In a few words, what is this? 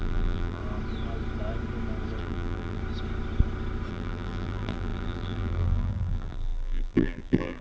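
vehicle engine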